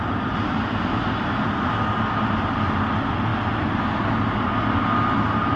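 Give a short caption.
Boeing 777-300ER's twin GE90 jet engines running at low power on the ground: a steady jet rush with an even, high fan whine held on one pitch, slowly growing louder.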